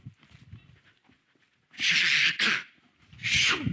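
A man's loud, breathy vocal bursts: two hissing exhalations about two seconds in and a third near the end that ends in a falling voiced sound, with faint thumps earlier.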